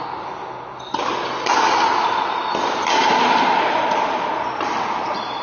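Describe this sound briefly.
Frontenis rally.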